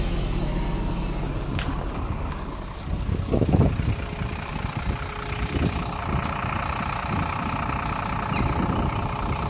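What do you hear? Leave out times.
MAZ-103 city bus engine running steadily.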